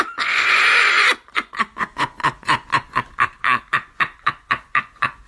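A person's breathy, wheezing laughter: a long hissing exhale, then a fast run of short wheezy bursts, about six a second.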